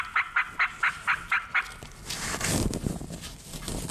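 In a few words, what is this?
turkey call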